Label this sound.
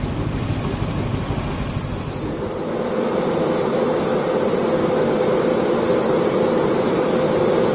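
truck engine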